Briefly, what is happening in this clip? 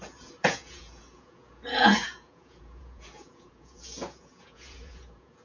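Kitchen clatter from fetching a spoon: scattered light clicks and knocks of utensils.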